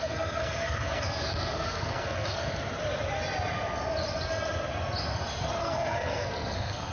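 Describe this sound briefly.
Basketball game on a hardwood court in a large, echoing gym: the ball bouncing, with players' and onlookers' voices throughout.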